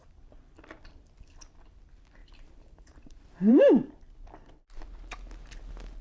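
Close-up eating sounds: wet chewing, biting and lip smacks as a person eats boiled octopus tentacle and crab leg meat. About three and a half seconds in comes a loud closed-mouth "mmm" that rises, then falls, in pitch.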